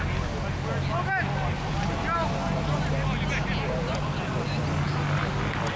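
Distant shouts and calls of players across an outdoor football pitch, over a low steady rumble.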